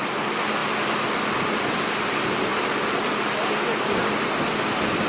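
Fire hose spraying water onto the asphalt roadway in a steady rushing hiss, over the fire truck's steady engine hum.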